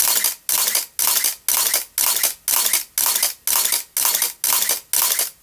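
Camera shutter firing over and over at about two frames a second, each release a short mechanical rattle of clicks, starting a little under half a second in.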